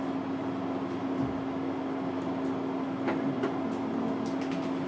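Steady room hum and hiss, with one constant low tone, and a few faint ticks about three to four and a half seconds in.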